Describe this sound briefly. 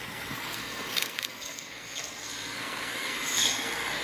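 Tracked Jarraff boom-saw tree-trimming machine running steadily as it trims trees along a power line.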